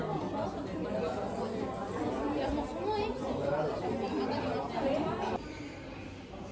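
Chatter of other diners' conversations filling a restaurant dining room, dropping to a quieter background about five and a half seconds in.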